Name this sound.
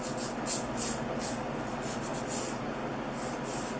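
nail file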